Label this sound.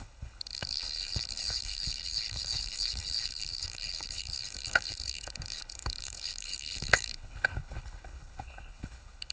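fishing reel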